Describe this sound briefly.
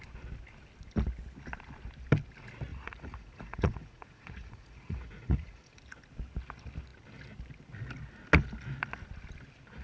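Kayak being paddled: the paddle dips and splashes and water slaps against the hull. This comes through the deck as frequent, irregular sharp knocks over a steady low rumble.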